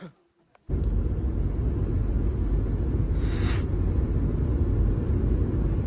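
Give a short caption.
A brief voice, a moment of silence.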